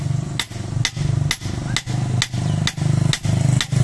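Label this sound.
hammer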